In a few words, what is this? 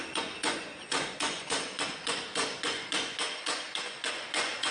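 metal knocking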